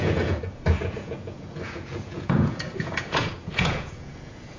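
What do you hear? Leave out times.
A Samsung dishwasher being tipped upright and shoved into its cabinet opening.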